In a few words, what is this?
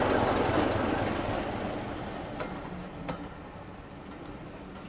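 diesel train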